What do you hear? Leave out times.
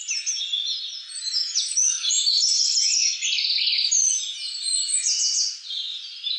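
Dense chorus of small birds chirping and trilling, many calls overlapping, with quick high chirps sweeping downward throughout.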